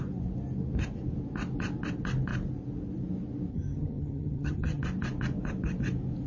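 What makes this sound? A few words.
pastel pencil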